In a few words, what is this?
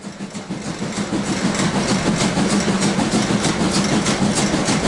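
steam locomotive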